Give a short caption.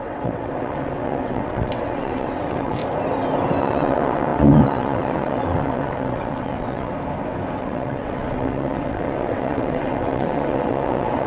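Emergency vehicle siren wailing.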